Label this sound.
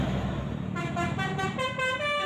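bus horn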